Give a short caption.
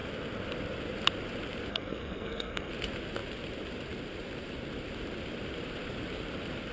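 Light rain falling on the leaves and brush, a steady soft hiss.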